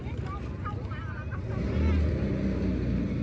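A motor vehicle engine running close by, louder for about two seconds in the middle, under the voices of a crowd.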